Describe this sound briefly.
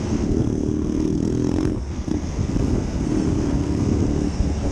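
Triumph 1200 motorcycle's stock exhaust heard from close behind while riding in traffic, mixed with the engine of the Honda Wave 100 scooter following it. The engine note rises and falls with the throttle, dipping briefly a few times.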